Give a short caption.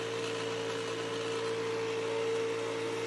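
Powermate Cyclone PWB163150E walk-behind leaf blower, a four-stroke gas engine driving a fan, running steadily as it blows leaves: an even engine drone with a steady tone over a loud rush of air.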